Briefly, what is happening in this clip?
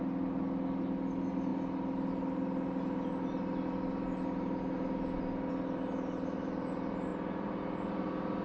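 Class 55 Deltic diesel locomotive's twin Napier Deltic two-stroke engines working as it approaches up the line.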